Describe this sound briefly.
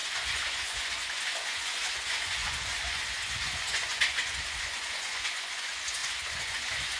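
Steady light rain falling, an even hiss with many separate drops ticking.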